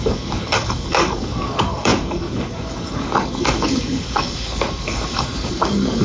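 Close-miked eating: a bite into a roast chicken leg at the start, then chewing with a string of sharp, irregular wet mouth clicks and smacks.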